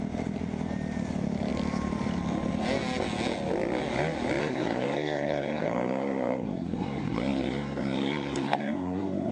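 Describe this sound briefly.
2008 Kawasaki 250 dirt bike engine revving hard under race riding, its pitch dropping and climbing again several times as the rider shifts, brakes and accelerates, with a clatter of the chassis over the rough track.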